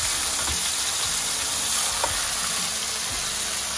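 Marinated yellowfin tuna searing in very hot oil in a nonstick frying pan, a steady sizzle, with a few light taps of a fork and spatula as the pieces are turned.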